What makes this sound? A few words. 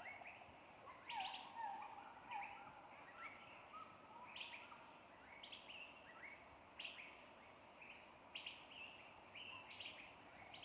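insects and birds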